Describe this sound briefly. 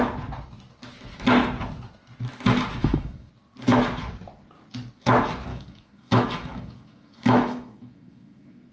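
Kitchen knife chopping fresh red chili peppers on a plastic cutting board.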